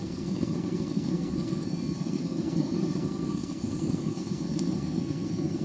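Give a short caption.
Jebao DC pump fitted with a 3D-printed needle-wheel skimmer impeller and volute, running at full power with no silencer and drawing air in through its intake tube.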